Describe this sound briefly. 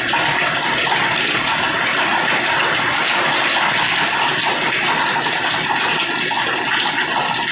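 Steady, unbroken rushing background noise at an even level.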